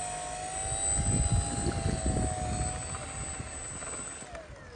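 Electric motor and propeller of a radio-controlled Cessna 182 model running on the ground: a steady high whine that slows and drops in pitch about four seconds in. A low rumble of wind on the microphone between about a half and two and a half seconds in.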